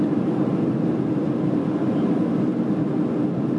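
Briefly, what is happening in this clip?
Cabin noise of a Boeing 737 airliner in flight: the steady roar of the jet engines and rushing air, heard from a window seat, with a faint steady whine over it.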